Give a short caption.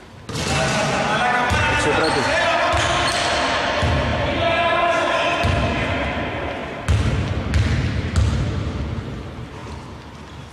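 Basketball bouncing on an indoor court floor in a steady rhythm, the thuds echoing in a large hall, with players' voices on the court.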